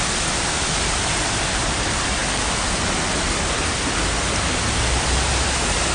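Steady rushing hiss of water falling from a small rock cascade, with a low rumble swelling about four and a half seconds in.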